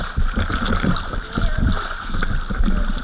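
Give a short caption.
Seawater slapping and splashing against a float board and camera riding at the surface, with irregular low thumps of water on the housing and splashes from a swimmer's strokes close by.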